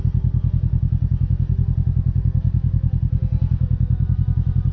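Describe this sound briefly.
Kawasaki Teryx KRX 1000 side-by-side's parallel-twin engine running low and steady while rock crawling. Several times the throttle is blipped and the revs rise and fall back.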